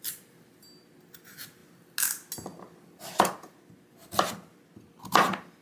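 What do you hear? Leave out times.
Chef's knife chopping through kabocha squash on a wooden cutting board.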